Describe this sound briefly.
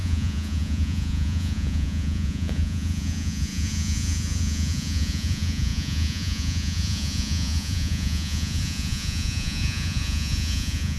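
Steady low rumble, like a vehicle engine or traffic.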